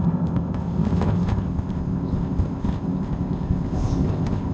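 Audi Cabriolet 2.3E's 2.3-litre inline five-cylinder engine pulling steadily uphill, heard from inside the open-top cabin over wind and road noise.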